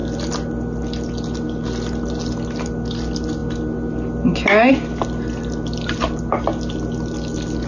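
Thick, creamy macaroni scraped out of a bowl with a wooden spoon and dropping into glass baking dishes: faint soft wet plops and light taps, with a steady low hum underneath.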